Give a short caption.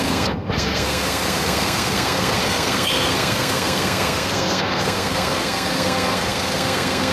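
City buses' diesel engines running at a terminal platform, with an air-brake hiss.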